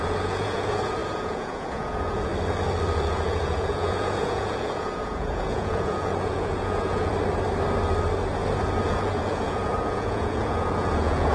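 Heavy machinery running steadily, with a backup alarm beeping about once a second.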